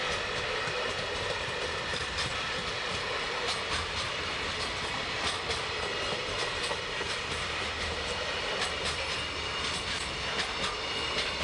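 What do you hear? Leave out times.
Freight train of container flatcars rolling past, a steady rumble of wheels on rail with repeated clacks over the rail joints and a faint steady squeal from the wheels.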